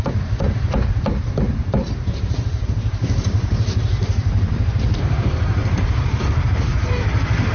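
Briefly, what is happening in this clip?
Cleaver chopping grilled meat.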